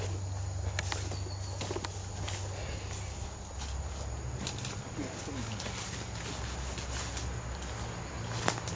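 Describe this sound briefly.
Footsteps in rubber boots crunching through dry leaf litter and twigs, with scattered sharp crackles and snaps, over a steady low hum.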